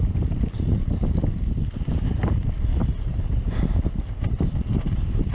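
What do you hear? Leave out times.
Wind buffeting the microphone of a mountain bike at speed, over the noise of its tyres on loose dirt, with frequent short knocks and rattles from the bike over bumps.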